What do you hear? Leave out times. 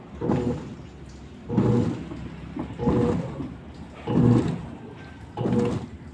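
Samsung automatic washing machine agitating its load.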